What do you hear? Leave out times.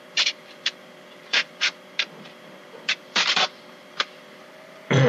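A series of sharp, irregular clicks and knocks from objects being handled close to the microphone.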